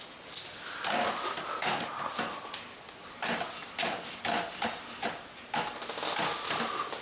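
A cat boxing, swatting with its paws: about a dozen quick, irregular soft slaps and taps.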